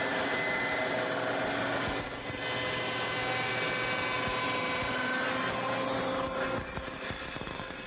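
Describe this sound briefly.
Shopsmith Mark V table saw, its blade slowed to disc-sander speed, bevel-cutting a hardwood raised panel fed on edge against a high fence: a steady machine whine with the noise of the cut.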